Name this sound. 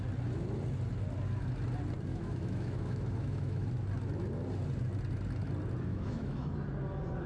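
race car engine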